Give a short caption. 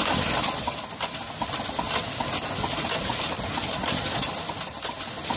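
Marvel draw cut power hacksaw sawing through a thick-walled steel pipe, its blade rasping back and forth in the cut, with a repeated clicking that the owner suspects comes from the saw being driven the wrong way round. The hit-or-miss engine that drives it runs underneath.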